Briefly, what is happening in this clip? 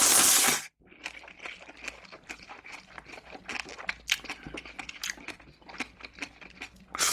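A person eating ramen: a long loud slurp.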